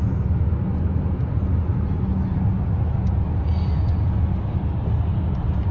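Car cabin noise while driving: a steady low rumble of road and engine noise.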